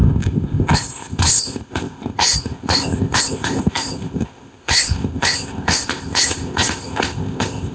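Rapid gunshots at steel targets, about two a second, each followed by the ring of a struck steel plate, with a short break about halfway before the string goes on.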